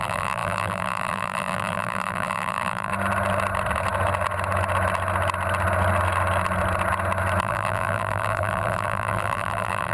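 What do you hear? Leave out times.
Motorcycle engine running steadily at moderate road speed through a series of curves, its pitch shifting a little with the throttle, under a steady rush of wind noise.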